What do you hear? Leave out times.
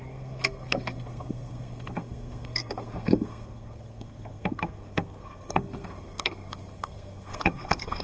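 Scattered clicks and light knocks of a landed redfish being handled and unhooked on a skiff, over a steady low hum.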